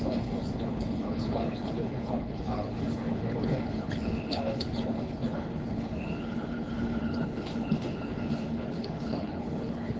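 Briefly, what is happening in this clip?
Elizabeth line train (Class 345) running at speed, heard from inside the carriage: a steady rumble and rush of wheels on rail.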